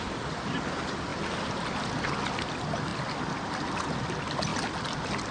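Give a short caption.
River water rushing steadily over and between boulders.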